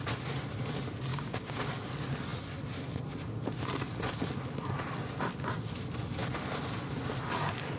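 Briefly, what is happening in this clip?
Hands crushing and squeezing crumbly clay in a basin of muddy water: irregular wet squelches, crumbling and soft splashes.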